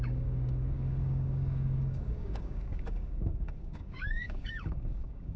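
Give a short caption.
Off-road vehicle engine running over a trail, its low note stepping up and down with the throttle.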